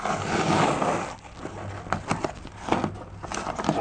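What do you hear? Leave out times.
Self-adhesive closed-cell foam insulation (van liner) being peeled and torn off the inside of a van's metal side panel, crackling and ripping in short bursts as the sticky adhesive lets go.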